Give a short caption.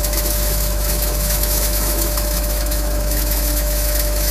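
Vacuum cleaner running, its corrugated hose sucking air in a steady hiss over a steady motor hum.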